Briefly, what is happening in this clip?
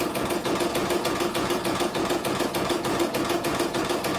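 Computerized embroidery machine stitching an in-the-hoop design at a fast, steady stitch rhythm.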